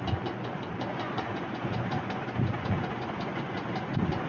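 Steady, engine-like background hum with faint, fast, even ticking, and two brief faint knocks, about two and a half and four seconds in.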